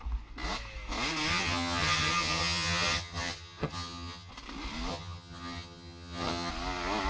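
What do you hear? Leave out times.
Enduro motorcycle engine revving up and dropping back over and over as the bike accelerates and slows, with steady wind rumble on the bike-mounted action camera's microphone and a few knocks from bumps.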